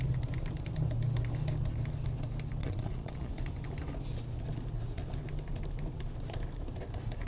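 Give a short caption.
Pen writing on graph paper: a run of light scratches and small ticks from the pen strokes, over a steady low hum.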